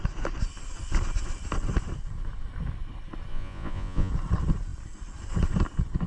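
Mountain bike rolling along a dry, stony dirt trail: a constant low rumble of tyres and wind with frequent sharp knocks and rattles as the wheels hit bumps and stones.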